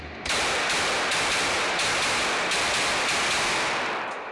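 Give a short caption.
Rapid semi-automatic 9mm pistol fire from a Glock 17 in several fast strings of shots, with pauses between strings. Each shot rings on through the echo of an indoor range.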